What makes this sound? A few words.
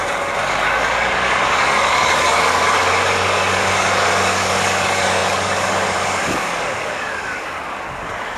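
truck engine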